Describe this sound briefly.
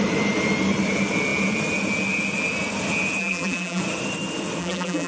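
Twin-coupled Pratt & Whitney PT6T turboshaft engines of a turbine-converted Sikorsky S-58 helicopter running during start-up, with the rotors turning.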